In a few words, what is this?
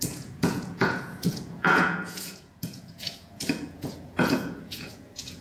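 mortar and pestle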